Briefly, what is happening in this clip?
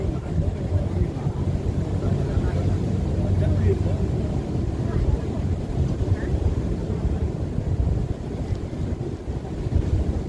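Surf washing onto a sandy beach, mixed with a heavy, uneven low rumble of wind on the microphone. Faint voices can be heard in the distance.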